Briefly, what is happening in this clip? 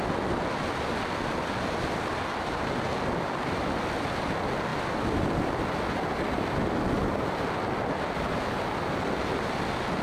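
Rushing airflow buffeting the microphone of a camera mounted on a flying aircraft: a steady rush of wind noise with no clear engine tone.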